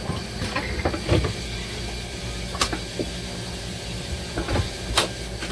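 Scattered clicks and light knocks from parts and tools being handled, the sharpest about three seconds in and about a second before the end, over a steady low hum.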